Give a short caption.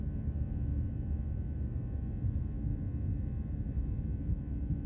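Airliner engines at take-off power heard from inside the cabin during the take-off roll: a steady, loud rumble with steady whining tones over it.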